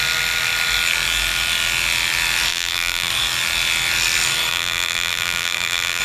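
Electric pet grooming clippers running with a steady hum, the blade shearing the fur on a dog's tail short.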